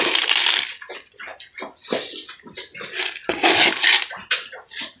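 Piglet eating feed pellets off a concrete floor: irregular short crunching and snuffling sounds, after a denser stretch of noise in the first second.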